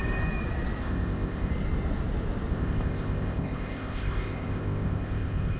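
Steady low rumble of downtown street traffic on wet roads. A faint high-pitched whine from a TTC streetcar can be heard through the first half.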